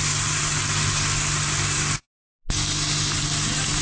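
Sliced onions and green peppers sizzling in oil in a stainless steel pot, a steady hiss as they sauté until they turn pinkish. The sound drops out completely for about half a second around two seconds in.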